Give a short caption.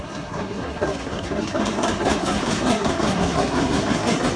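The two-cylinder engine of a Gmeinder narrow-gauge field-railway locomotive, running with a steady, rapid exhaust beat.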